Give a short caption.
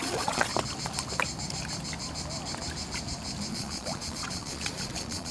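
Lake water splashing and sloshing as a person wades chest-deep toward the shore.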